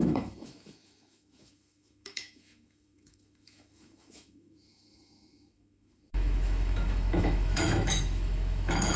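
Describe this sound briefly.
Rusty cast-iron bench vice being worked by hand.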